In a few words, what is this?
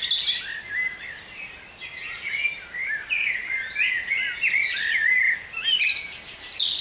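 bird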